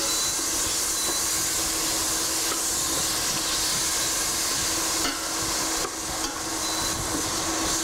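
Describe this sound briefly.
Tomatoes, onion and spices sizzling loudly in hot oil in a steel pot as they are stirred, over a steady low hum.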